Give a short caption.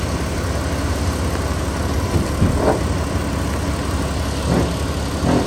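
Diesel engines of a Komatsu PC210 crawler excavator and a bulldozer running steadily, with a few short sharp knocks now and then.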